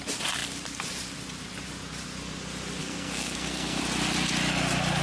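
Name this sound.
vehicle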